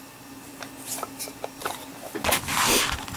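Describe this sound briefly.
Hand screwdriver driving small screws into a plastic chalk line box, with irregular clicks, taps and scrapes from handling the plastic case.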